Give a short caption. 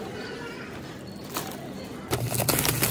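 Plastic grocery packaging crinkling as it is handled.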